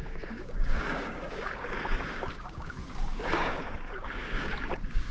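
Water sloshing and splashing around the legs of a person wading through knee-deep shallow water, in irregular surges with each step.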